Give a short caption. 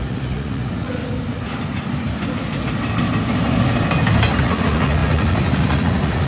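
Double-stack intermodal freight cars rolling past on steel wheels.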